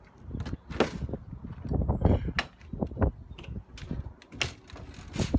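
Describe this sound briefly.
Irregular knocks, thumps and clicks of someone climbing into a fifth-wheel trailer through its entry door, holding its grab handle.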